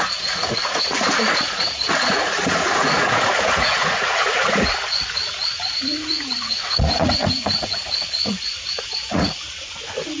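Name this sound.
frog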